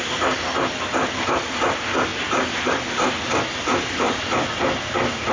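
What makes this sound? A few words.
steam locomotive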